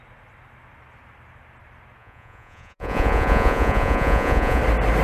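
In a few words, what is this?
diesel locomotive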